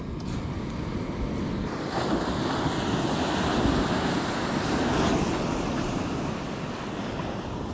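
Surf breaking and washing up the beach, swelling about two seconds in and easing off near the end, with wind on the microphone.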